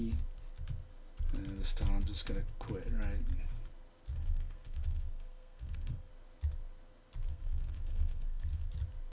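Computer keyboard typing: a run of keystrokes, with a voice heard briefly over the first few seconds.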